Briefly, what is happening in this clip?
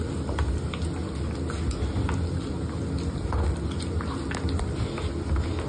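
A small dog licking a lick mat.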